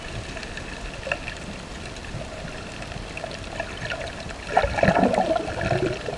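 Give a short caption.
Muffled water sound picked up underwater by a camera in its waterproof housing: a faint steady hiss.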